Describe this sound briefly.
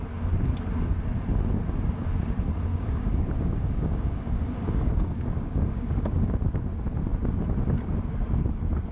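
Steady wind rushing over a bicycle-mounted camera's microphone while riding in a road-race pack at speed.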